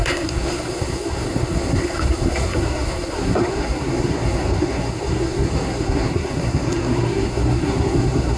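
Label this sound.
test probes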